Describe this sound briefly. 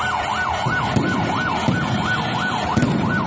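A siren sounds in a fast, steady warble.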